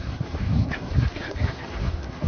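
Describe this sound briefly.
Footsteps on a dirt path.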